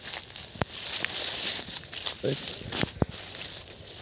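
Footsteps and rustling through dry grass and dead leaves, with a few sharp clicks scattered through it.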